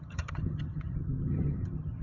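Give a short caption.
Metal plunger rod being worked inside a hay forage probe tube, giving scattered short knocks and scrapes as it forces out a tightly packed ground-hay sample, which the user suspects has snagged on a rock. A low rumble runs underneath.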